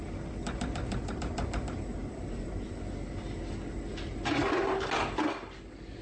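Kitchen cookware clatter at a gas stove: a quick run of light ticks near the start, then a cluster of loud knocks with a short metallic ring about four and a half seconds in.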